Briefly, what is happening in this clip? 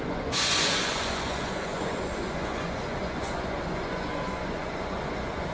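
City bus running steadily.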